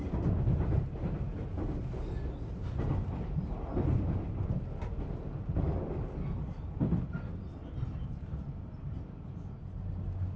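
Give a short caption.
Running noise inside a moving Twilight Express 24-series dining car: a steady low rumble from the wheels and bogies.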